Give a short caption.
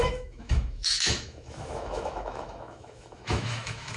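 Scattered light clicks and knocks with a soft rustle: a puppy's paws on a hard floor and hands working a fabric treat pouch.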